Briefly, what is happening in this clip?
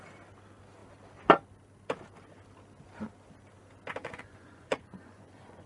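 Handling knocks of a cardboard whiskey gift box being pulled across a bench and picked up.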